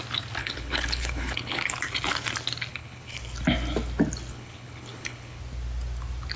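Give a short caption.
Close-miked chewing of beef tartare and sea urchin nigiri.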